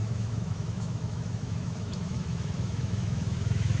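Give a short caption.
Steady low rumble and hiss of outdoor background noise, swelling and easing slowly, with no distinct event standing out.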